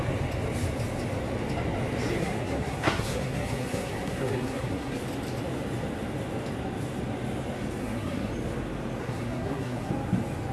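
Electric commuter train's running rumble heard from inside the car as it draws into a station. A brief sharp click sounds about two and a half seconds in, and a small knock near the end.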